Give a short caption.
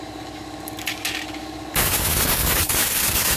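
Compressed-air blow gun blasting a cleaned motorcycle carburetor and its float bowl dry.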